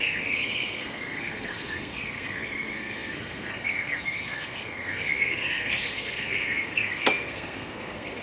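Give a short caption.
Spring dawn chorus: many songbirds singing over one another in a dense, continuous stream of short high notes.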